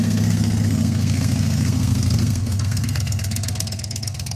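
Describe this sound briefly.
Harley-Davidson V-twin motorcycle engine idling just after being started.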